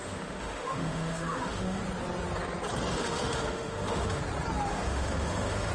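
Bus engine running with a low steady drone as the bus drives through a shallow river ford and climbs out onto the road. About two and a half seconds in there is a loud, short hiss, and voices can be heard in the background.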